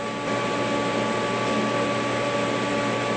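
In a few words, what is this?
TIG welder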